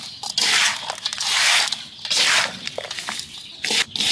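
Hands mixing small salted fish with roasted rice, galangal, chili and sugar to make phaok: irregular wet, gritty mixing strokes, a few each second.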